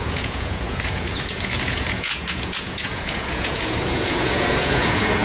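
Clear plastic packaging bag crinkling as it is handled and pulled out of a cardboard box, with a quick run of crackles from about a second in. A steady rush of noise swells near the end.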